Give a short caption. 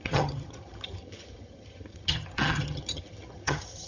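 Desk items handled on a wooden table: a handful of sharp clicks and knocks.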